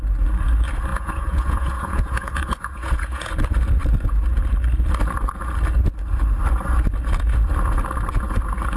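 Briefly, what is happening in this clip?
Mountain bike descending a rough dirt singletrack: steady wind rumble on the camera's microphone mixed with the rattle and frequent knocks of the bike and tyres over the ground.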